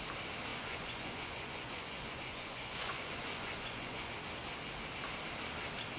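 Chorus of singing insects in summer vegetation: a continuous, even, high-pitched shrill that holds steady throughout.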